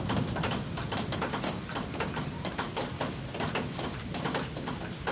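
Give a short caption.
Steady rain falling.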